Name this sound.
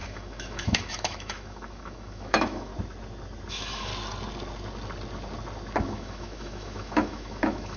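cooking utensils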